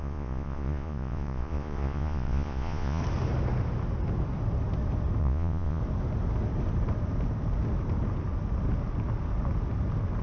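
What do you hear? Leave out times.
Wind buffeting the microphone of a camera on an e-bike riding downhill, a steady low rumble.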